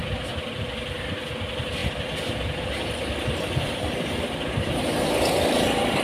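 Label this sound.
rumble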